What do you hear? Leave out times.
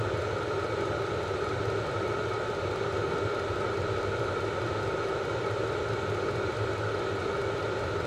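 Vevor portable diesel air heater running at full output: a steady blower fan and burner roar with a constant whine.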